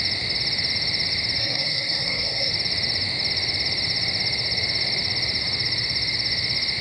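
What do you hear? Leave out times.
Insects trilling steadily at a high pitch, with a fine rapid pulse.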